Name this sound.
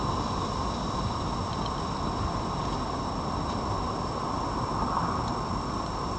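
fox eating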